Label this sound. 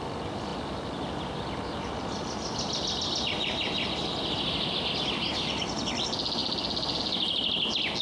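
bird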